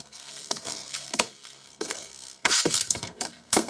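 Beyblade spinning tops whirring in a plastic stadium, with a string of sharp clashes and knocks as they hit each other and the stadium walls, the loudest a little before three seconds in and near the end.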